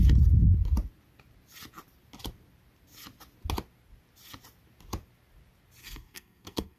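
Pokémon trading cards being slid one by one from the front to the back of a hand-held stack, giving short soft clicks and rustles every half second or so. A dull low bump, about a second long, comes at the very start and is the loudest sound.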